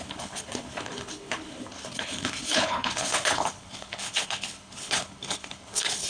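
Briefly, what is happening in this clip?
A sheet of A4 printer paper rustling and crinkling as it is folded and creased by hand, in many short, faint crackles with a few sharper crisp snaps.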